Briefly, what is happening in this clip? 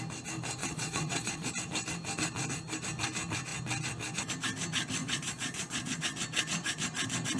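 Hand file rasping over a weld-repaired aluminium cooling fin on a Triumph Tiger Cub cylinder head, in quick, even back-and-forth strokes that dress the weld down.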